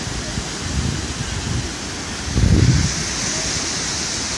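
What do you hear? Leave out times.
Big surf breaking and washing up a sand beach, a steady hiss of the sea.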